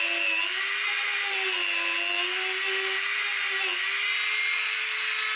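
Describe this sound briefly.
Dremel rotary tool with a small cut-off disc running at high speed: a loud, steady whine.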